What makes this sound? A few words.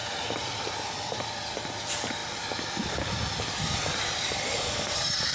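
footsteps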